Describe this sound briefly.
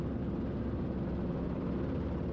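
Robinson R22 Beta II helicopter in a hover, heard from inside the cockpit: the four-cylinder Lycoming piston engine and rotors give a steady drone with a constant low hum.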